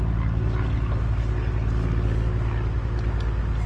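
Steady low drone of an engine running, even in level throughout, with a few faint ticks on top.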